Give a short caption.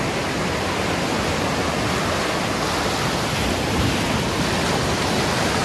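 Small ocean waves breaking and washing up a sandy beach, a steady rushing surf that swells as each wave comes in.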